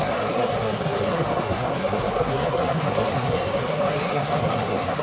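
Prague tram running along its tracks: a steady rumble of wheels and running gear with a constant hum.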